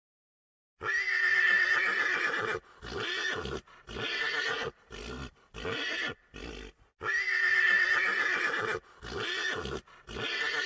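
A horse whinnying twice, starting about a second in: each whinny opens with a long, loud, high call and trails off in a run of shorter, quieter calls.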